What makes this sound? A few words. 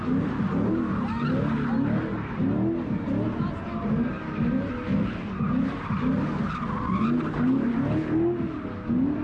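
car burnout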